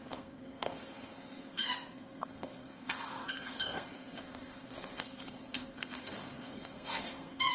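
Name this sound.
squeaky toy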